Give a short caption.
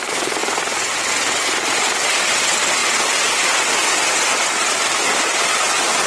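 Bell Boeing CMV-22B Osprey tiltrotor lifting off and climbing away: the steady, loud noise of its two proprotors and turboshaft engines, with a high turbine whine.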